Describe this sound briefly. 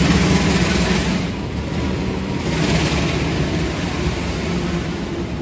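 KAI diesel locomotive passing close by.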